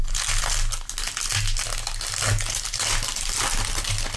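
Foil Magic: The Gathering play booster wrapper being torn open and crinkled as the card stack is pulled out. Dense, irregular crackling, loudest near the start and again about three and a half seconds in.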